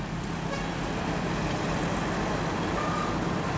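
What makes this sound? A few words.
truck engine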